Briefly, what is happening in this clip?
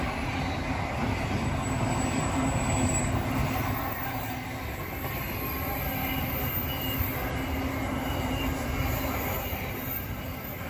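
Container wagons of a long freight train rolling past on the rails, wheels rumbling, with a steady metallic wheel squeal as the train comes off a curve.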